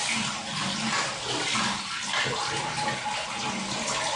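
Water running steadily from a tap, with two light knocks, about one and two and a half seconds in.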